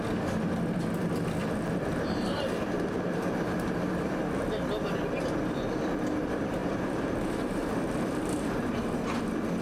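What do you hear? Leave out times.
1947 PCC streetcar running along its tracks, heard from the cab: a steady rumble of the traction motors and the wheels on the rails.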